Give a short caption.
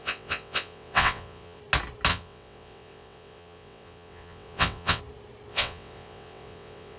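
A metal spoon stirring and scraping thick chicken tikka masala sauce in an aluminium frying pan, in three spells of stirring. Between and after them come runs of sharp clicks of the spoon against the pan, with a steady faint hum underneath.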